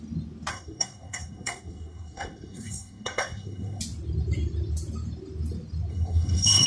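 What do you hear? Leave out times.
Metal wrench working on transmission bolts: scattered short metallic clicks and clinks.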